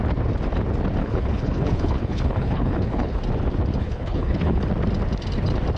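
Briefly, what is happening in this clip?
Safari vehicle driving, with a steady rumble and the body rattling and clattering over a rough track. Wind buffets the microphone.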